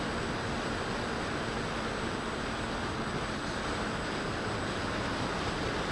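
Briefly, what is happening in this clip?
Onboard audio from a Bixler 2 foam RC plane in flight: a loud, steady rush of wind over the camera microphone together with its Turnigy D2826 brushless pusher motor and 8x5 propeller running steadily. A faint, steady high whine sits above the rush.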